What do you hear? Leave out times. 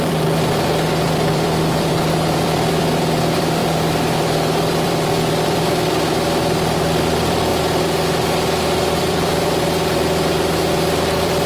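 Grumman American Yankee's four-cylinder Lycoming engine and propeller at full takeoff power, heard inside the cabin: a loud, steady drone through the takeoff roll and climb-out.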